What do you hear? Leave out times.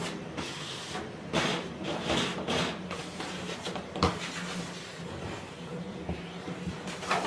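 Vacuum cleaner running with a steady hum while its hose nozzle rubs and scrapes along the floor and the rug edge. The suction hiss swells and fades as the nozzle moves.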